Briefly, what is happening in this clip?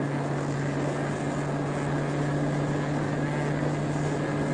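Motorboat engine running steadily at cruising speed, with a low hum under water rushing past the hull.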